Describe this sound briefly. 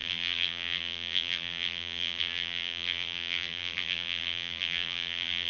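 Paddles dipping and splashing and water rushing along the hull of a nine-seat racing canoe under way, heard as a steady hiss with many short, irregular splashes.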